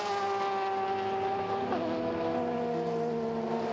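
Race car engine running hard at high revs, one steady note that sags slowly and steps down in pitch once about two seconds in.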